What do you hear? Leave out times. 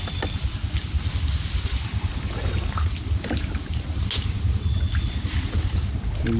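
Water trickling and dripping around a small rowboat being rowed along a channel, with scattered light clicks and a low rumble underneath.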